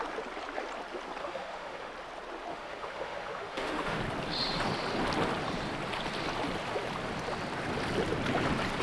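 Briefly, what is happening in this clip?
Steady rush of a flowing creek's water, with no speech.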